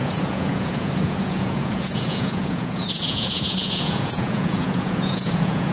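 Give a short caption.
Short, high bird chirps.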